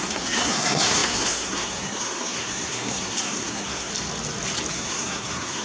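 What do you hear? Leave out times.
Steady rush of water, with a few faint clicks scattered through it.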